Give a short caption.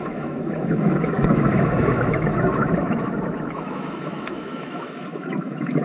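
Scuba breathing through a regulator, heard underwater on an action camera's microphone.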